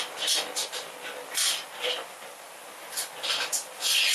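Plastic protective film and adhesive backing on a small stick-on wall hook crinkling and rustling in the hands as it is peeled off: a few short, scratchy crackles, the sharpest about one and a half seconds in, and a longer rustle near the end.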